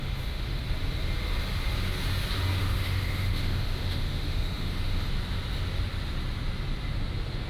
Sec., Jianguo S. Rd., Da'an Dist. - Small park
Small park, Traffic Sound, Far from the construction site
Taipei City, Taiwan